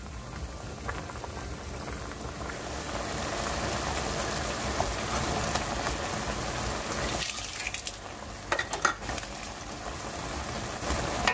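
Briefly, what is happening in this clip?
Pork ribs braising in a soy-based seasoning sauce sizzle and bubble in a pan over medium-high heat as the sauce reduces, with a spatula stirring and clicking against the pan. The sound changes abruptly a few times.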